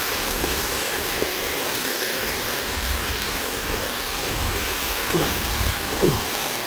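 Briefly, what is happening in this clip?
Steady rushing of a small mountain stream cascading over rocks, with a few faint knocks that sound like footsteps on stone.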